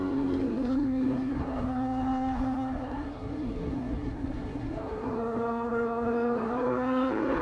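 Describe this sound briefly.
Kawasaki ZX-6R 636 inline-four engine under way, its pitch climbing steadily as the bike accelerates.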